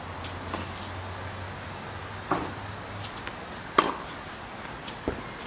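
Tennis racket striking a tennis ball and the ball bouncing on a hard court during groundstroke practice: a few sharp pops, the loudest about four seconds in.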